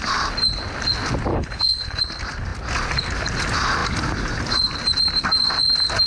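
Rush of wind on a helmet-mounted action camera with the rumble and rattle of a downhill mountain bike running over a dry, rooty dirt trail, full of quick knocks. A thin high whine comes and goes, holding steadiest near the end.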